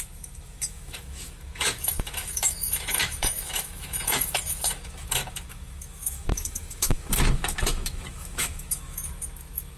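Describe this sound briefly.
Keys jangling on their ring while a key is worked in a steel security door's lock cylinder, with a series of metallic clicks and knocks from the lock and lever handle.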